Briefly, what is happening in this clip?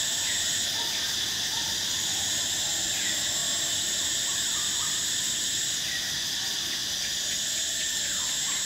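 Chorus of tropical cicadas: a steady high-pitched drone.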